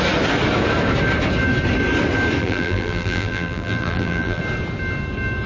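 Freight train's last cars rolling past and away on jointed rail, a steady rumble and rail clatter that slowly eases. A thin, steady high whine starts about one and a half seconds in.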